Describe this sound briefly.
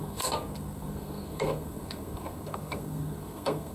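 Ratchet driver clicking as it turns the spring nuts on a motorcycle clutch pressure plate.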